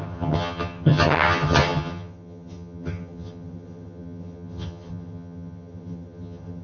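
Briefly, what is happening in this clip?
Scissors snipping through adhesive vinyl on its backing sheet. The vinyl sheet rustles as it is handled.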